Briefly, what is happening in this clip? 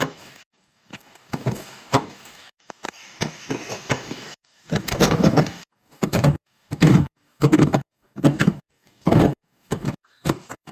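Clear plastic fridge storage bins being handled, set down and slid onto refrigerator shelves and into drawers.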